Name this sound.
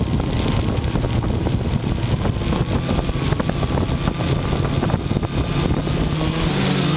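quadcopter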